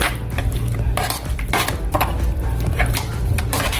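Metal spoon mixing raw beef chunks with chopped onion and seasonings in an aluminium pot: irregular scrapes and clinks of the spoon against the pot, several times a second or two.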